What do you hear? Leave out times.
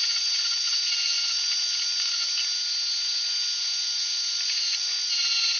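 A few scattered knocks and taps.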